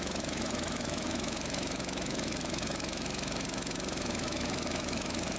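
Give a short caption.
Albatros motorized towing dog (mini snowmobile) engine idling with a rapid, even chug.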